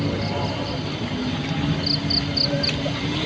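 Insects chirping in short high pulses, about three half a second in runs of three or four, over a low steady background hum.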